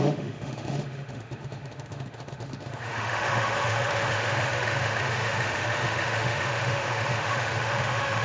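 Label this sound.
car engine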